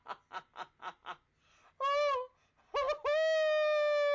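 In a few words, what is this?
laughter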